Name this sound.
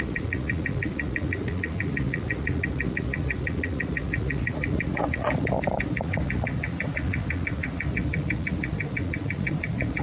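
watch movement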